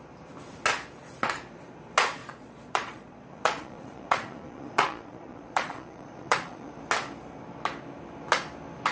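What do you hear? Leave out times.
Hockey stick blade tapping a small ball back and forth on a hard floor during stickhandling.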